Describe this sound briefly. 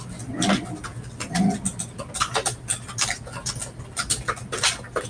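Laptop keyboards being typed on.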